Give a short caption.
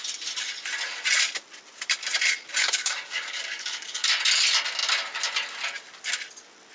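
Irregular light metallic clinks and clicks of small parts being handled while a pickup's tail light housing and lens are fitted by hand.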